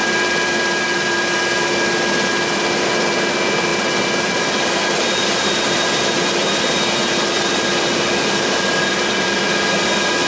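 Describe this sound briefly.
UH-60 Black Hawk helicopter's twin turboshaft engines and rotor drive heard inside the cabin with the side door open: a loud, steady turbine whine with several held tones over a dense rushing noise.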